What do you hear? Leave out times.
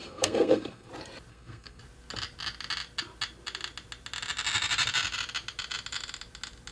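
A ceramic wall tile being scored by hand along a straightedge, cutting a line in the glaze so it can be snapped. A few light clicks come first.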